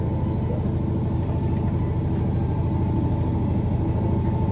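An electric motor in a kitchen appliance running steadily, with a constant hum and a fast, even flutter underneath.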